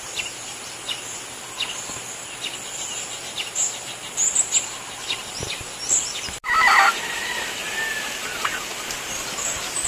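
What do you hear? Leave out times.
Farmyard ambience: chickens clucking softly under many short, high chirps of small birds.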